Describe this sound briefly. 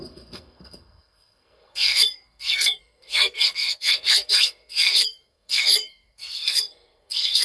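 Belt grinder running with a saw-blade-steel knife blade held against the abrasive belt.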